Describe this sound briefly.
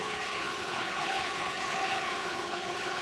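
Multirotor drone's propellers humming steadily: several whining tones that waver slightly in pitch.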